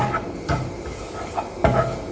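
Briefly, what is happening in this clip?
Spatula stirring and scraping grated coconut around a frying pan, with several soft knocks of the spatula against the pan at irregular intervals.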